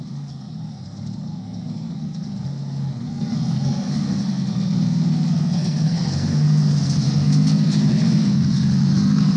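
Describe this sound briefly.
Homemade mini tractor running on a car engine taken from a 1976 model car, driving past.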